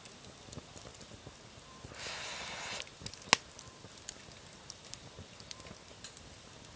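Wood campfire crackling with scattered small pops, and one sharp loud pop about three and a half seconds in. A soft rustle lasts about a second just before it.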